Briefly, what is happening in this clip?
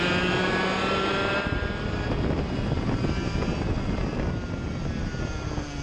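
Vortex Mini Rok 60cc two-stroke kart engine at race pace, heard from on board.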